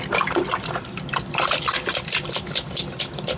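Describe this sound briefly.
Water splashing and dripping in a bathroom sink as a rubber dinosaur hand puppet is swished through soapy water, in bursts.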